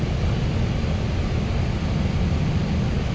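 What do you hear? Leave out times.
Steady low rumble of flight-deck noise inside an Airbus A320neo on final approach.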